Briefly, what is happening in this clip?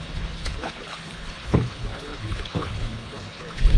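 Canoe paddling on calm river water: paddle strokes and water dripping off the blades, with a few short sharp knocks and a low, uneven rumble.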